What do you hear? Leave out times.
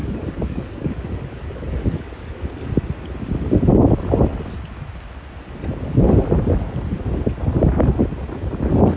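Wind buffeting the microphone in irregular gusts over city street traffic.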